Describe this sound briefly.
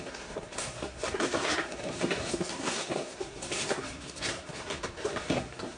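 Packaging being handled by hand.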